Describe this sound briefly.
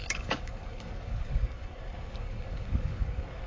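Wind buffeting the microphone in a low, uneven rumble.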